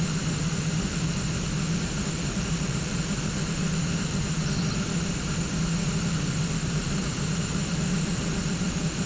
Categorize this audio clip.
Soundscapes > Nature